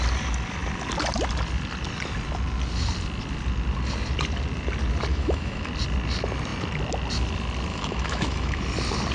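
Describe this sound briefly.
Open-water ambience: a steady low wind rumble on the action camera's microphone, with small waves lapping and scattered light clicks and taps.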